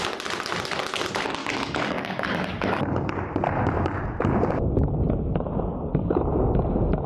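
Irish dance hard shoes beating a rapid run of clicks and taps on a hard floor. The sound grows duller in steps, losing its crisp top about one and a half, two and a half and four and a half seconds in.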